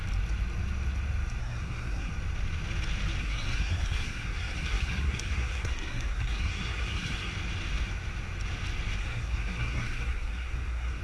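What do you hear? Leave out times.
A car driving along a road, heard from a camera mounted on the outside of its body. Wind on the microphone and tyre noise make a steady, deep rumble, swelling a little now and then.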